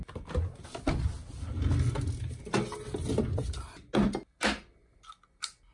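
A drawer sliding and cutlery clinking as a kitchen knife is taken out of a cutlery tray. Then come two sharp knocks about half a second apart as a can and the knife are set down on a tabletop, followed by a few lighter ticks.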